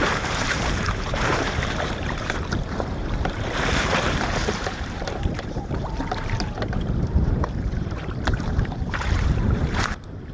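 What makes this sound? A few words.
wind and waves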